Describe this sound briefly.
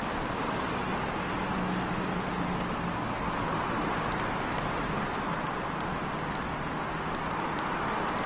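Road traffic on a wet multi-lane road: cars going by with tyres hissing on the wet asphalt over a steady traffic rumble.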